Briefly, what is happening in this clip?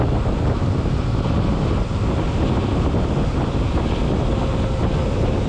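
Wind buffeting the microphone of a chest-mounted GoPro on a mountain bike descending a wet road, a steady loud rush with heavy low rumble, mixed with tyre and road noise from the wet surface.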